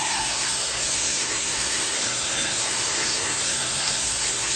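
1904 Metropolitan Extra First Class steam fire engine pumping: a steady, loud hissing rush of steam and high-pressure water spraying from its hose. A thin whistle-like tone stops about half a second in.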